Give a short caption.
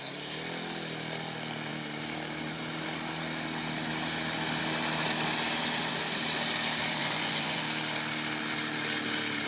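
Electric motor driving the propeller of a homemade propeller sled: a loud, steady propeller hum with a hiss of air.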